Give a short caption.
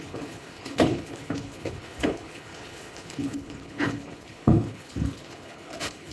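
Kitchen knife cutting and peeling the rind off raw pumpkin wedges on a wooden chopping board.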